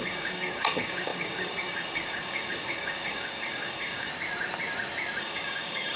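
Steady high-pitched insect chorus, with a soft chirp repeating about three times a second. A single sharp click about half a second in.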